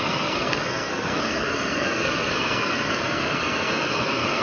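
Handheld gas blowtorch flame hissing steadily as it heats potassium chlorate in a clamped test tube to melt it.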